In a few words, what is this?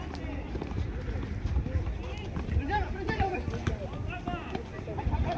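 basketball game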